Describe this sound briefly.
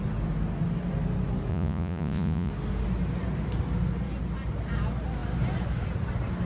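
Steady city street traffic, with people's voices talking over it through the first two-thirds or so.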